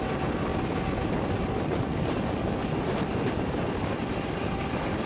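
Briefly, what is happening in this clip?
Diesel locomotive running steadily along the line, heard from its side walkway: a continuous mix of engine noise and wheels rolling on the rails, with some clickety-clack over the rail joints.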